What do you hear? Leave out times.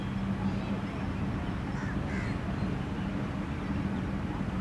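Steady low rumble and hum with a few faint, short bird calls above it.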